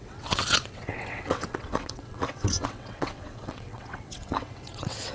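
Close mouth sounds of biting into and chewing a piece of raw onion: irregular crisp crunches and wet chewing, with a sharp crunch a little under half a second in and another near the end.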